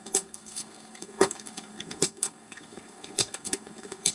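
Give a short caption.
Plastic K'NEX rods snapping into connectors by hand: a string of sharp, short clicks at irregular intervals, under a faint steady hum.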